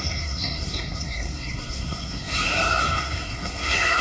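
Indian peafowl calling: a few faint short notes, then two loud, arching calls, one just past the middle and one near the end.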